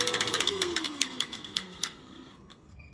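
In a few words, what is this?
vacuum cleaner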